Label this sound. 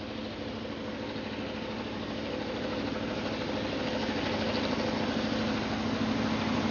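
train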